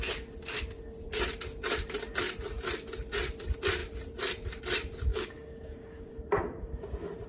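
Salt and pepper being ground over the pot: quick gritty grinding strokes at about three or four a second that stop about five seconds in, followed by two sharp knocks about a second and a half apart.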